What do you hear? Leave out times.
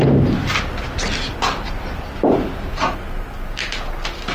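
Wooden blocks knocking together as a block is set down on a stacked pile.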